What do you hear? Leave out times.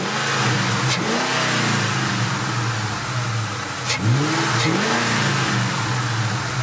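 A 2003 Ford Mustang Mach 1's 4.6-litre DOHC V8 running at idle, blipped several times. Each blip is a quick rise and fall in pitch, and they come in clusters.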